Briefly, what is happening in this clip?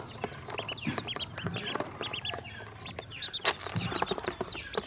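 Young chicks and ducklings pecking feed from a plastic basin, their beaks tapping the plastic in quick, irregular clicks.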